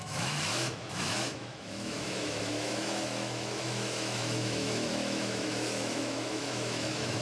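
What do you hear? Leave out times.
Monster truck engines revving hard in repeated surges, the pitch climbing and falling, with short drops where the throttle comes off.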